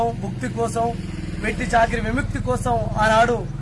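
A man speaking, over a steady low engine drone that starts just before and runs underneath his voice.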